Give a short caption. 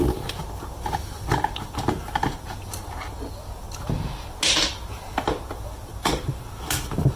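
Screwdriver backing screws out of a thermoelectric car cooler's plastic housing: scattered small clicks and knocks of the tool and the hollow plastic case being handled.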